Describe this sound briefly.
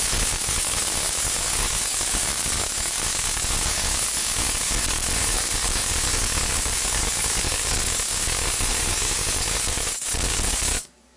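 Wire-feed welding arc from a Thermal Arc Fabricator 141i laying one long weld bead.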